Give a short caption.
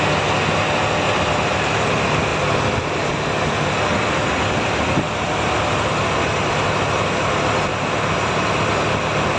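A fishing boat's engine running steadily at an even pitch, mixed with the wash of water and wind against the moving boat.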